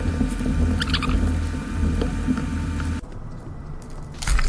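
Plastic pry picks working a glued-in phone battery loose: a few brief squeaks and a sharp click near the end, over a steady hum that cuts off suddenly about three seconds in.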